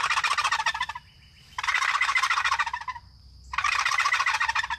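Long box turkey call shaken rapidly back and forth, its paddle rattling against the box's rails to imitate a wild turkey's gobble. Three gobbles in a row, each a little over a second long with short pauses between.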